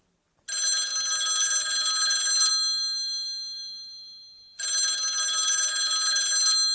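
Telephone ringing twice, each ring about two seconds long, the tone fading out after each ring. The call goes unanswered until the answering machine picks up.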